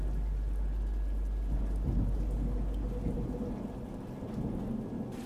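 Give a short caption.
Performance soundscape of thunder and rain.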